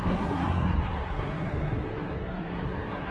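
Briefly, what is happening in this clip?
Wind buffeting the microphone, a heavy, gusty rumble, over a steady outdoor background of passing road traffic.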